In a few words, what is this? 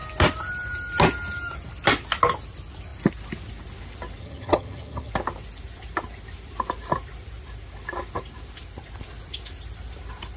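knocks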